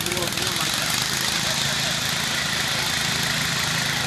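1964 Allis-Chalmers B-10 garden tractor engine running steadily under load while pulling a weight-transfer sled.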